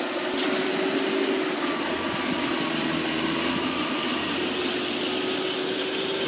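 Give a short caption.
Engine of heavy construction machinery running steadily, a continuous drone with a slightly wavering pitch, with a few faint clicks over it.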